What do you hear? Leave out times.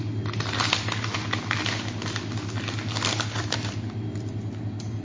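Kitchen utensils clattering: a wooden pestle and spoon knock and scrape in a mortar as papaya salad is tossed.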